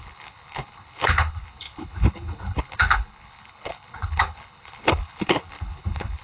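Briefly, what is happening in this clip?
Scattered clicks from a computer mouse and keyboard: about six short, sharp clicks, several in quick pairs.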